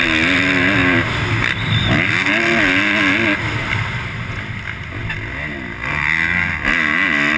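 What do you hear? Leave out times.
Motocross bike engine heard from the rider's helmet camera, revving up and dropping back again and again as it is ridden hard around the track.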